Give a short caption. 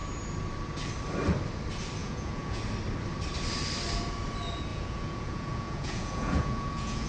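Paper-pulp egg tray production line running: a steady machine hum with a constant whine.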